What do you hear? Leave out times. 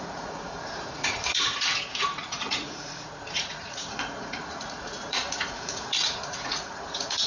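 Irregular light clinks and clicks of a metal spoon and mussel shells against a glass bowl and a metal pan, as opened mussels are picked out and set one by one around the dish.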